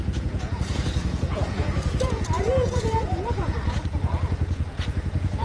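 A rapid, steady low throbbing like an engine idling, under people talking in the background, with a few faint knocks of bricks being shifted.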